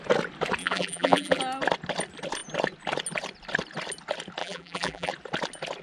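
Labrador lapping water from a small rocky stream: a quick, irregular run of wet laps over the trickle of the water. A short wavering pitched sound, a voice or call, comes about a second in.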